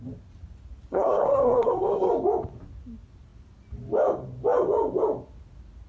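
A dog barking: a longer run of barking about a second in, then three short barks around four to five seconds in. A sharp thump right at the start is the loudest sound.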